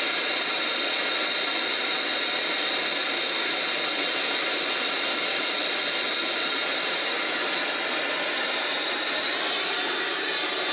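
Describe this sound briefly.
MD central vacuum power unit running at full speed: a steady, loud rush of air with a high whine on top, its motor just spun up from switch-on.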